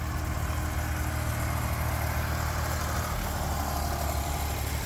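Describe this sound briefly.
A heavy engine running steadily at a low, even pace.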